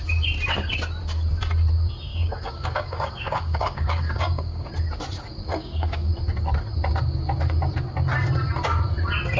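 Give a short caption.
Small birds chirping now and then, over a steady low hum, with scattered light clicks and knocks.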